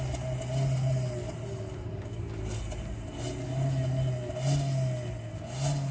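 Volkswagen Polo engine revved about four times and falling back between revs, heard at the tailpipe with the stock muffler still fitted.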